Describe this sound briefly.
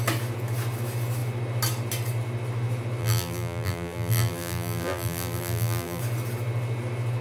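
Steady low hum of a rolled-ice-cream cold plate's refrigeration unit running.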